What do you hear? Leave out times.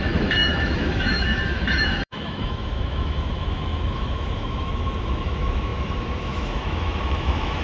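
Metra Electric bilevel electric commuter train running on the tracks, with steady rumble and thin high wheel squeals.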